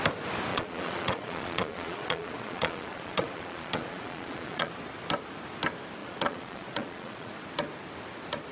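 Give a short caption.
A steady rushing noise.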